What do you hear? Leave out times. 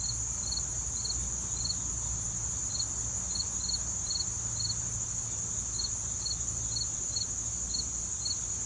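Insects, crickets, calling steadily.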